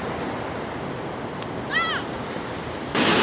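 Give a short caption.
Steady rushing noise of ocean surf, with some wind, whose level jumps abruptly a few times.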